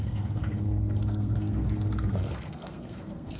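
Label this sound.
trolling motor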